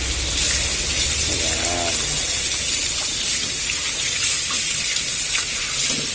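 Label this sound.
water tap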